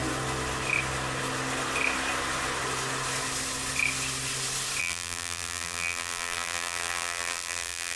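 A held chord of the chamber ensemble fades out over the first six seconds. Under it are a faint hiss and short high chirps about once a second, an ambient effects layer ending the track.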